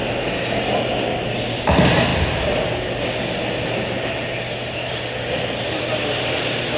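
Steady background noise of a large indoor hall with a low hum, and one loud knock about two seconds in.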